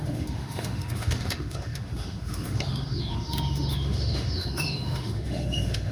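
A small bird calling in a quick run of about seven short, falling chirps about three seconds in, over soft rustling and clicking from guinea pigs feeding on grass and greens.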